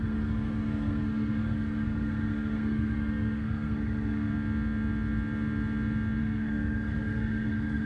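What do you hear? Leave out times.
Boeing 757-300 turbofan engines heard from inside the cabin during the climb after takeoff: a loud, steady drone with a deep hum and a higher whine over a low rumble.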